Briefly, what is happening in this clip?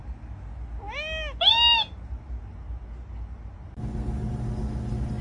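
A cat meowing again and again: about a dozen short meows that rise and fall, many coming in quick pairs. A stretch of loud rustling noise comes before them, and a steady low hum follows.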